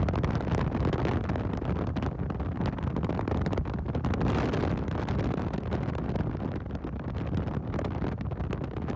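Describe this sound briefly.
Motorcycle riding at speed: a steady rush of wind buffeting the microphone over the engine and road noise.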